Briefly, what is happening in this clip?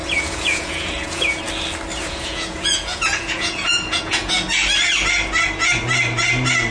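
Chickens clucking.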